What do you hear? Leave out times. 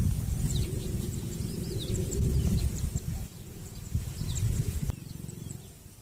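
Wind buffeting the microphone outdoors.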